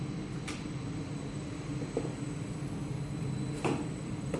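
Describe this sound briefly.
Steady machine hum and rumble of a bakery's round bread oven, with scattered sharp knocks and clinks as dough is worked with a wooden rolling pin and a spiked docking roller on the table.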